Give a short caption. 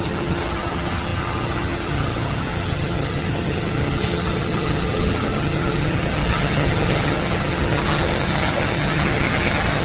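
Steady mechanical drone of running machinery, a constant hum over a low rumble.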